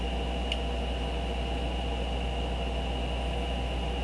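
Steady background hum and hiss with a faint high whine, the constant noise floor of the recording, and one faint tick a little under a second in.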